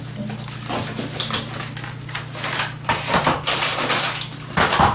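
Groceries being handled at a refrigerator and kitchen counter: plastic packaging rustling and items being set down, with a sharp knock near the end, over a low steady hum.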